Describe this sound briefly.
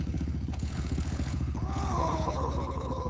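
ATV engine running under throttle with a rapid low pulsing as the quad rears up into a wheelie.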